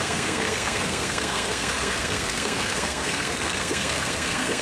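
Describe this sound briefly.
Water jets from several carved stone dragon-head spouts pouring steadily into a pond, a continuous even splashing.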